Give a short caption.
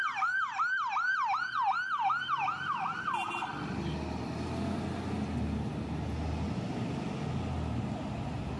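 Fire engine siren.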